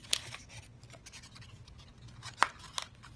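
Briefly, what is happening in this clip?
Thin origami paper being folded and creased by hand: irregular crisp crinkles, rustles and sharp crackles as the paper is pinched and pressed into folds.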